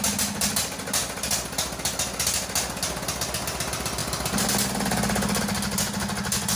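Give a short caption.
Briggs & Stratton engine of a Troy-Bilt Pony riding mower running unevenly.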